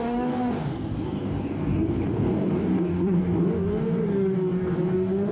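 Pro Street drag bike engines, Hayabusa-based four-cylinders, are held at high revs through the end of a burnout. The revs drop about half a second in with a falling whistle, and the engines then run at low, wavering revs as the bike rolls forward to stage.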